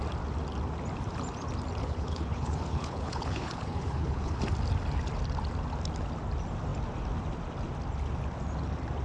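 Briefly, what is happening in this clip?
Steady rush of river current flowing past a wader's legs, with a few faint clicks.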